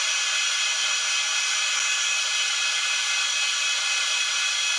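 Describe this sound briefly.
Metal lathe running while a carbide insert turns a steel shaft, a steady whine with several fixed tones.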